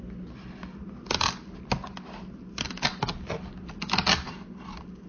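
Hand snips cutting through a stiff plastic battery case: a series of short, sharp snips at irregular intervals, starting about a second in.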